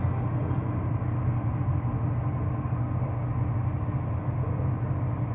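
Steady low rumble of airport ramp noise, with a faint steady hum on top.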